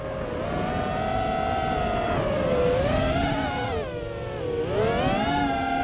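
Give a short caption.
Five-inch FPV quadcopter's four brushless motors (T-Motor F60 III 2750kv on 5-inch props) whining, the pitch swinging up and down with the throttle.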